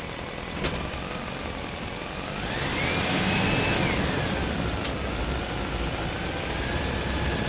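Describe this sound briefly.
Small electric motors of radio-controlled toy construction vehicles whining, rising in pitch and falling back several times over a steady running hum.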